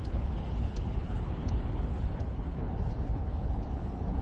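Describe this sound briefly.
City road traffic: a steady low rumble of passing cars, buses and trucks.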